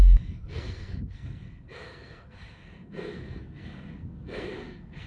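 A person panting hard, about two quick breaths a second, winded from sprinting up a steep sand dune. A short burst of wind buffets the microphone at the very start.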